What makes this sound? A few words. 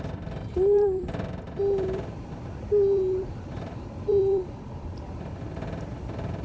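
child's voice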